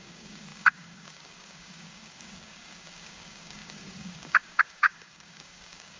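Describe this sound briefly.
Wild turkeys clucking: about a dozen short, sharp single notes, some in quick pairs or runs of three, spaced unevenly, over a faint steady low hum.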